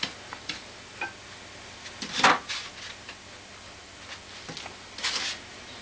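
Light clicks and taps and one sharp knock about two and a half seconds in, as a steel straightedge and drafting tools are handled on a foam block, over a steady low hum.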